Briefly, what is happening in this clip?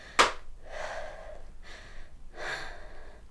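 A frightened woman breathing hard in a string of quick, ragged gasps.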